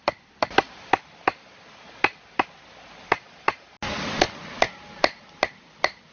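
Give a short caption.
Knife chopping raw snake meat and bone on a wooden cutting board.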